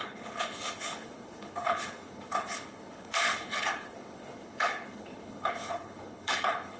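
Kitchen knife chopping food: about fifteen sharp strokes against the cutting surface in short irregular clusters, the loudest about three seconds in.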